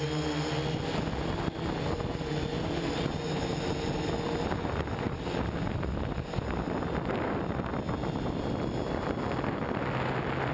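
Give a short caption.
Electric motors and propellers of a MikroKopter hexacopter running in flight: a steady hum of several pitches over a rushing hiss of air.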